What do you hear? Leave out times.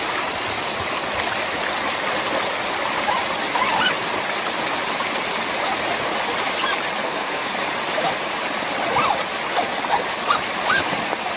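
Water rushing down a small rocky waterfall, with splashing as an RC rock crawler's tyres churn through the flow.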